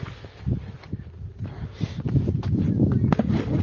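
A few sharp knocks over a low rumble: a stone thrown onto a frozen pond to try to break the ice, striking the ice.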